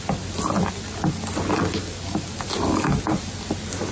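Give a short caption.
Silicone spatula stirring and folding thick egg batter in a glass bowl: irregular soft squelches and scrapes against the glass.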